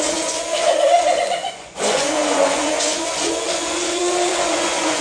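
Hand-held stick blender running in a plastic jug of liquid smoothie mix, a steady motor hum whose pitch wavers slightly as it works. It cuts out for a moment about two seconds in, then runs again.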